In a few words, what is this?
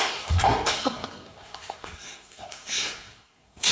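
crack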